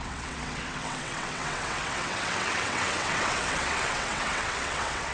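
A broad rushing noise swells to a peak about two and a half seconds in and then fades, over a low steady drone.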